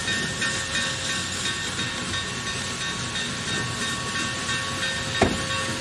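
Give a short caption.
Union Pacific 3985, a 4-6-6-4 articulated steam locomotive, approaching under steam and drawing alongside.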